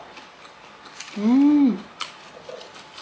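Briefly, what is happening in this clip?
Close-miked chewing of a lettuce wrap filled with spicy instant noodles: irregular crisp crunches and wet mouth clicks.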